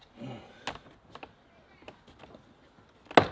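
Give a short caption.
Plastic push clips of a Mercedes W204 rear door panel popping loose as the panel is pried off with a plastic trim tool. Scattered light clicks and handling noise, with two sharp snaps.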